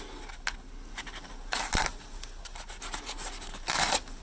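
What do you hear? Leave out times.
A small cardboard flashlight box being opened and its paper packaging torn and handled: irregular scratching, rustling and tearing, broken by sharp clicks.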